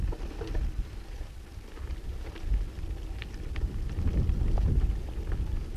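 Low rumbling noise from wind and the ride, with a few faint clicks and rattles, as a mountain bike rolls along a rough hill track.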